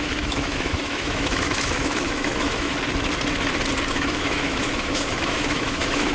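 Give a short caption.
Mountain bike riding: tyre and wind noise growing steadily louder as it gathers speed.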